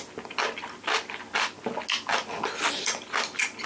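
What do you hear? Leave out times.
Close-miked eating: a person chewing and crunching mouthfuls of oyster rice soup with radish, in a steady stream of short, wet crunches and clicks.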